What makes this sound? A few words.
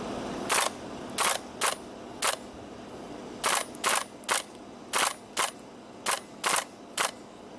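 airsoft rifle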